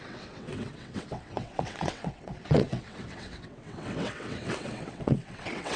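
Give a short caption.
Bingo dauber's felt-sponge tip being dragged across paper and dabbed down on it: irregular soft scrapes and light taps.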